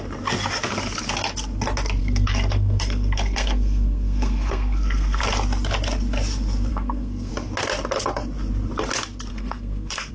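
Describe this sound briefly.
Clear plastic blister packaging of a toy kitchen set crinkling and crackling as it is handled and pulled open, with many sharp clicks of small plastic toy pieces.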